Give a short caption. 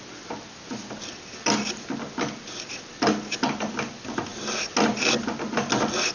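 A boring head's cutter scraping against an aluminium casting in short, irregular cuts, with the mill spindle turned by hand rather than under power.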